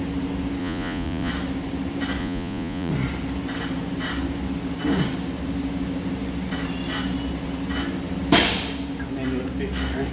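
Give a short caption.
Scattered metallic clinks and knocks from gym equipment under a steady fan hum, as a dumbbell-weighted set of hanging knee raises is done on ab straps.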